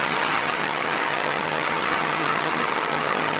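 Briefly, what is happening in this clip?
Rotary bottle-labelling machine and its bottle conveyor running at production speed: a steady, dense mechanical clatter and rattle of many quick clicks.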